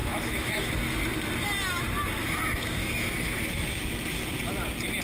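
Steady low rumble and wind noise on the open deck of a moving cruise ship, with faint voices in the background.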